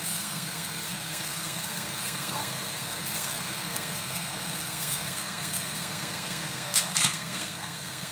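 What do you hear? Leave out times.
A wok of chicken feet simmering in soy-sauce broth over a steady low mechanical hum.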